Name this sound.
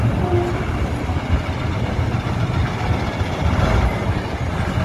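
truck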